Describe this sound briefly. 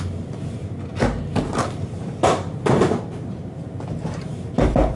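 Cardboard hobby boxes and foil trading-card packs being handled: a string of sharp taps, knocks and crinkles.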